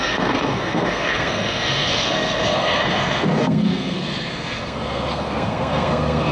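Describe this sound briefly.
Floatplane's propeller engine droning as it flies low past.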